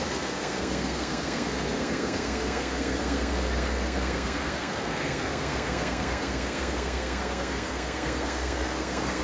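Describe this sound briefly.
JEP 0-scale tinplate electric locomotive running on three-rail tinplate track, a steady rattling clatter of metal wheels on tin rails with a low hum underneath.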